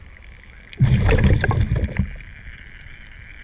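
Underwater, a scuba diver's regulator exhaust releasing a burst of exhaled bubbles about half a second in, lasting about a second. A steady hiss sits underneath.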